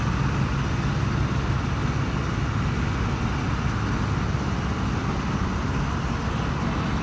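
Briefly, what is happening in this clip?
Heavy haulage truck diesel engines running steadily, a low even engine note with no revving.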